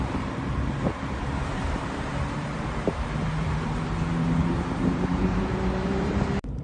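Car driving along, heard from inside: a steady rush of road and wind noise, with the engine's low hum rising in pitch from about two and a half seconds in as the car speeds up. Near the end the rush cuts off abruptly to quieter car noise.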